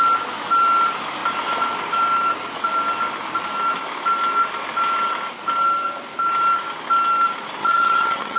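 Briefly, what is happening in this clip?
Backup alarm of a diesel dump truck beeping steadily at one pitch while the truck reverses, with its engine running underneath.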